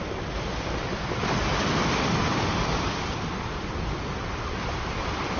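Calm ocean waves washing in: a steady low wash, with one wave breaking and rushing in about one and a half seconds in, then fading away again after about three seconds.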